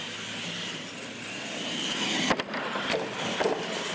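Radio-controlled monster trucks driving on a smooth concrete floor, their electric motors whining steadily, with two sharp knocks about two and a half and three and a half seconds in.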